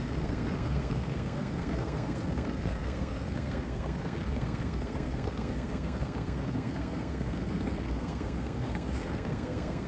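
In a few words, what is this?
rain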